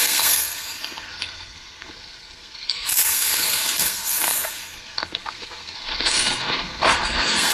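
Intermittent bursts of rustling as someone shifts about in dry, tall bank grass, with quieter gaps between them.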